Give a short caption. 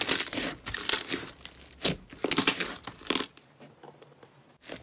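Thick yellow slime being kneaded and pressed by hand, giving a dense run of sticky crackles and pops as trapped air bursts.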